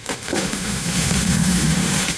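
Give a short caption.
Box cutter slicing through the packing tape on a cardboard box.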